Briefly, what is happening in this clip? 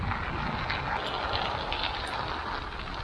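Bicycle tyres rolling over packed snow: a steady noisy hiss with scattered small crackles, over a low rumble of wind on the microphone.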